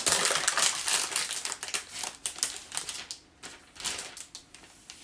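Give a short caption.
Clear plastic florist's sleeve crinkling and crackling as it is worked off a potted orchid.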